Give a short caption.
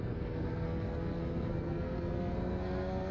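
Kawasaki ZX-10R's inline-four engine at speed on a race track: it revs up through the gears with sudden drops in pitch at each shift, falls away for a long stretch as the bike slows.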